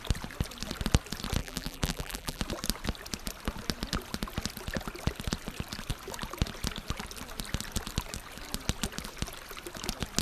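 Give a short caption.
Steady water ambience, a continuous pouring or trickling wash with a dense patter of small clicks and pops, unchanging throughout.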